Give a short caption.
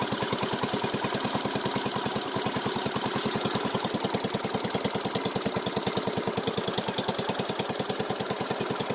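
Wheel Horse garden tractor engine running steadily on a newly fitted carburetor, with an even, rapid beat.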